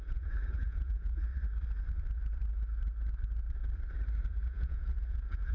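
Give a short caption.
Gravity luge cart rolling fast down a concrete track, heard from the rider's head-mounted camera: a loud, steady low rumble of wheels and rushing air with a steady higher hum above it.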